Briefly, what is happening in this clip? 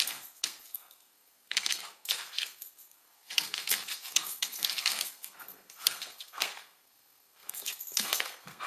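A corgi and a poodle play-fighting: irregular bursts of dog play noises and scuffling, with claws clicking on a hardwood floor. The bursts come in clusters.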